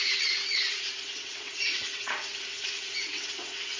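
Mustard oil glugging out of a plastic bottle onto chicken in a steel bowl, stopping about half a second in, over a steady frying sizzle from a pan nearby. A couple of light clicks follow.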